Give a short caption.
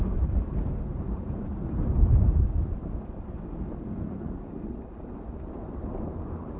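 Car driving.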